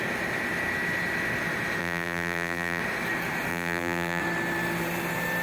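Crane engine running steadily with a high, steady whine over it as the sign hangs on the hoist cables.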